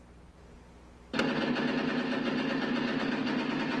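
Model Sounds Inc Shockwave sound system playing its simulated machine-gun effect through the model's speaker: it starts abruptly about a second in, runs loud and steady, louder than the system's engine sound, and cuts off suddenly near the end. A faint low hum comes before it.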